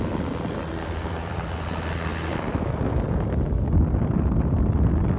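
Backpack propeller engine running steadily and pushing a skier, a dense motor-and-airscrew noise whose high hiss fades about two and a half seconds in.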